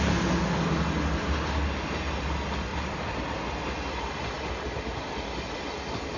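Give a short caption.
A JR DE10 diesel-hydraulic locomotive approaching and passing with a train of old-style passenger coaches.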